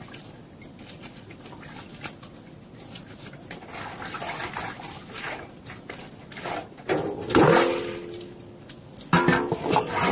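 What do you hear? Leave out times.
Water sloshing and splashing in a large metal washbasin as something is washed by hand, with irregular knocks of the metal.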